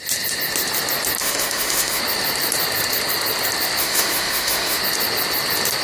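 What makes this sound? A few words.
hoot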